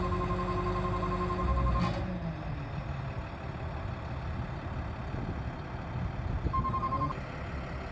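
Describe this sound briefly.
International DT466 turbo diesel of a bucket truck running while the Altec boom hydraulics are worked.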